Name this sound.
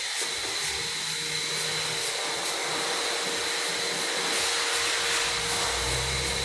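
machine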